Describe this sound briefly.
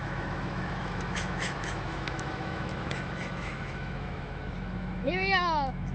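Steady low hum of a Great Western Railway diesel train standing at the platform with its underfloor engines idling, with scattered light clicks.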